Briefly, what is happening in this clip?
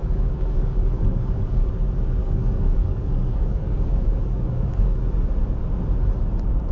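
Steady low rumble of a car driving slowly, engine and tyre noise heard from inside the car.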